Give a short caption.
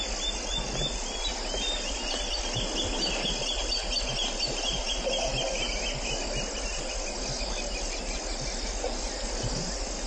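Night chorus of crickets and other insects: a steady, high, pulsing trill throughout.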